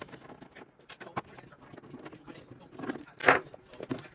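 Light clicks and taps as a screwdriver and hands work on a sheet-metal equipment housing, removing the screws from its back cover. About three and a half seconds in comes a louder, brief handling noise as the cover is gripped to be lifted.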